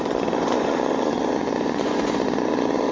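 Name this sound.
chainsaw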